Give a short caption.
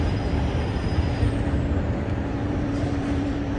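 Downtown street traffic.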